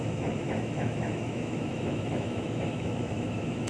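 Steady background noise: an even, low hiss of room noise with no distinct events.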